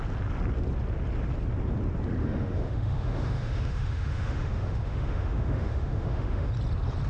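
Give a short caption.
Wind buffeting the GoPro Hero 5 Session's microphone as the skier runs fast down the piste, a steady loud rumble.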